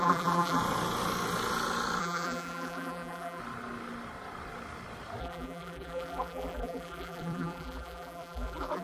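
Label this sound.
engine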